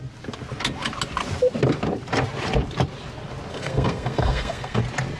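Irregular knocks, clicks and rattles, several a second, over a low rumble inside a car on a rough dirt track.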